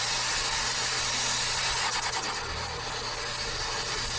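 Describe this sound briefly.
Turbocharged Toyota Avanza at highway speed, heard from inside the cabin: engine, road and wind noise with a steady low drone.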